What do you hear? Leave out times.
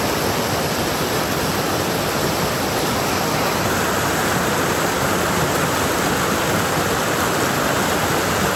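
Small forest creek rushing and splashing over rocks in a steady stream of water noise.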